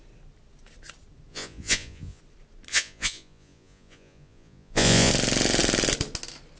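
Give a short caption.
An airsoft pistol in a carbine kit is handled with a few sharp clicks.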